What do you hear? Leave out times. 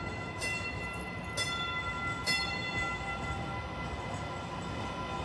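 MBTA Green Line light-rail train running into an underground station and past the platform.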